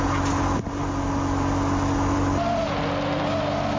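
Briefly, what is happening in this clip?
FPV camera drone's motors whining, their pitch swinging up and down with the throttle, over the BMW E36 328is's M52 straight-six engine and its tyres skidding through a drift.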